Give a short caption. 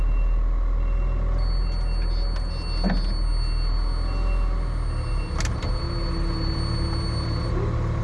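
John Deere 3420 telehandler's engine running under load, heard from inside the cab, its revs rising and falling as the loader works, with a few sharp clunks.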